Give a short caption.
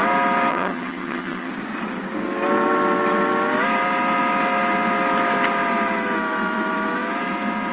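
Steady rumble of a moving passenger train.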